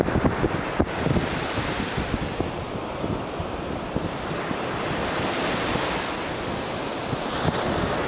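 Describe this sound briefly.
Ocean surf breaking and washing up the beach.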